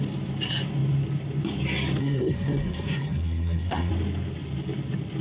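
A spatula stirring a thick coconut-milk and pandan agar mixture in an aluminium wok, scraping over the metal with a few sharp knocks against the pan, about one and a half and three and a half seconds in, over a steady low hum.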